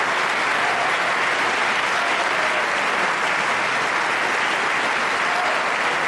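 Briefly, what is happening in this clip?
Opera house audience applauding steadily, with a few scattered voices calling out, slowly tapering off.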